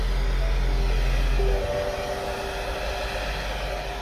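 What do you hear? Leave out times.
Handheld hair dryer running steadily, blowing wet pouring paint across a canvas.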